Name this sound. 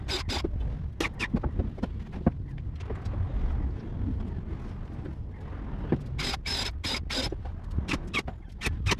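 wooden panels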